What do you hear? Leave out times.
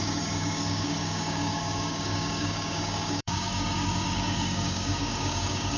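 Converted Titan TM20LV CNC mill (a G0704/BM20 clone) milling billet aluminium with an end mill on a full-depth three-flute clean-up pass: steady spindle whine mixed with the hiss and chatter of the cut.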